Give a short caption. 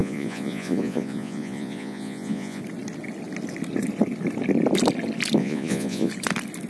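Shallow water sloshing and trickling as a hand sweeps and scoops through it.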